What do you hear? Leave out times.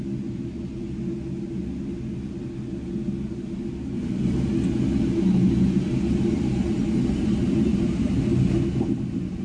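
Low, buffeting rumble of wind on the phone's microphone in a moving ropeway cabin, swelling and easing.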